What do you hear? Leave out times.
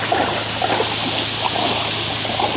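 Steady watery ambience: a soft hiss full of faint irregular crackles, over a constant low hum.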